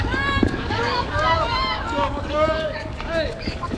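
Several voices calling and shouting at once on a hockey pitch, short overlapping calls with no clear words, over a steady low rumble.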